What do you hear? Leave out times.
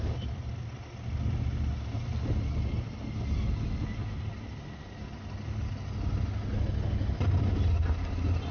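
Royal Enfield Continental GT 650's parallel-twin engine running as the motorcycle rides along.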